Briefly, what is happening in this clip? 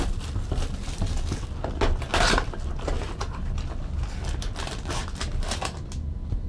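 Plastic shrink wrap being torn off a trading-card box and crumpled in the hands: irregular crinkling and tearing with sharp crackles scattered throughout.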